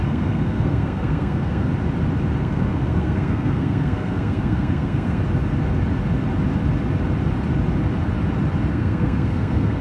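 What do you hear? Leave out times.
Steady cabin noise of a jet airliner in descent: a low rumble of engines and airflow, with a faint steady tone over it.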